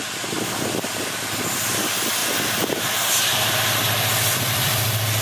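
WDP4D diesel-electric locomotive's 16-cylinder two-stroke EMD engine approaching and passing close by, growing louder throughout. Irregular knocks in the first half give way to a deep, steady engine drone about three and a half seconds in as the locomotive draws alongside.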